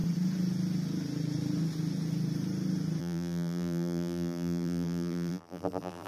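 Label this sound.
engine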